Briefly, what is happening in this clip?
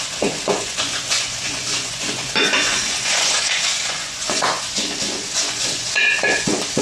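Rice sizzling as it fries in a stainless steel pot, stirred with a stainless steel spatula that scrapes and clicks against the pot, with a few sharp ringing scrapes.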